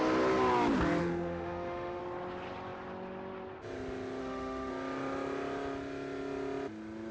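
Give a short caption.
Porsche 918 Spyder's 4.6-litre V8 revving hard under acceleration, its note climbing through the gears with several upshifts.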